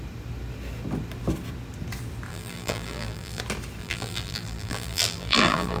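Tarot cards being handled: a run of light clicks and snaps as cards are slid and pulled off the deck, growing busier, with a couple of sharper snaps about five seconds in as the deck is gathered up.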